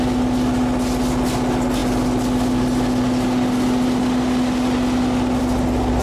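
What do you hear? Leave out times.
Tractor running steadily outdoors, a constant mechanical hum over a steady rumble.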